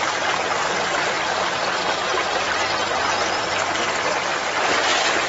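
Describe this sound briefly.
Steady rush of running water from a stream.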